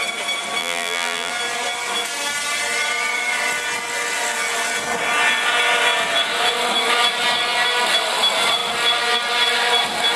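Spectators in an indoor swimming hall cheering on a butterfly race, with sustained horn and whistle tones held over a crowd hiss. The noise swells about five seconds in.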